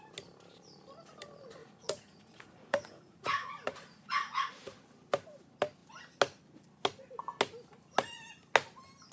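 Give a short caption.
Machete chopping bamboo.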